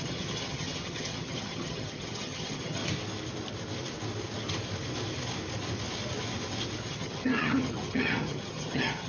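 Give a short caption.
Granite pestle grinding dry cornflakes in a granite mortar, a steady scraping grind.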